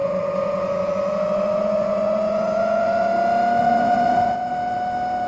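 FPV racing quadcopter's brushless motors and propellers whining in flight, heard from the camera mounted on the drone. The pitch rises gradually as it climbs, then holds. The sound gets a little quieter about four and a half seconds in.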